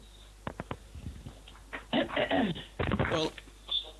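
Voices over a Skype call, sounding bad: a few brief clicks, then a short unclear phrase about two seconds in and a spoken "Well" near the end.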